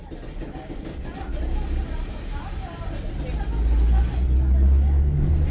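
EN57 electric multiple unit pulling away, heard from inside the carriage: a low rumble from its traction motors and running gear grows steadily louder as it gathers speed.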